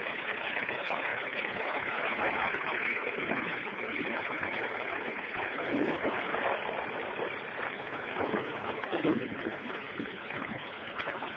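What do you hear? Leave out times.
Nissan 4x4 SUV's engine running at low revs as it creeps along a rutted dirt track, with scattered knocks now and then.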